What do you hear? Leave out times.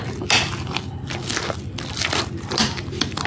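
Wire potato masher pressed again and again through soft mashed potatoes with butter in a ceramic bowl.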